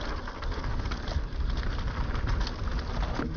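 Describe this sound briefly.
Downhill mountain bike running fast over a dirt trail: tyres rasping over dirt, roots and loose stones while the bike chatters over the bumps.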